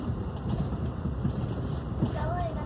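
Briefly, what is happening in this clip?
Inside an AREX 1000 Series electric train running at speed: a steady low rumble of wheels on rail with a hum underneath, no clear breaks.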